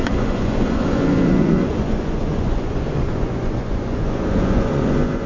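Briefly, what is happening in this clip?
Kawasaki Z650's parallel-twin engine running at highway speed, heard under heavy wind rush on the helmet-mounted microphone.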